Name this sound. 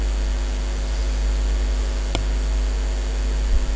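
electrical hum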